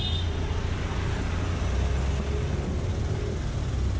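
Steady road traffic noise with a deep, even rumble from cars and a motorised tricycle close by. A brief high-pitched tone sounds at the very start.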